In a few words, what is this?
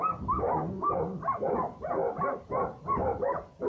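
dog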